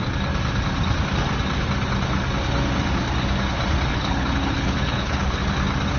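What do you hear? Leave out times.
Heavy diesel earthmoving machinery running steadily under load.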